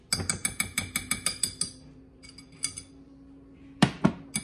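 Metal spoon clinking against a glass mixing bowl of cheese sauce as it is stirred, in a fast run of about eight clinks a second for a second and a half. Two louder knocks about four seconds in and a few more clinks near the end as the spoon scoops sauce.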